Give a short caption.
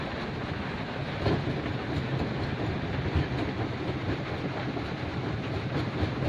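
Stone crusher and belt conveyor at an iron ore mine running under load, a loud steady clattering rattle of machinery and crushed rock, with a few sharper knocks.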